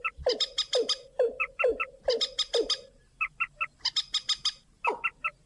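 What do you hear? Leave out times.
Bird-lure recording of rail calls, moorhen and watercock.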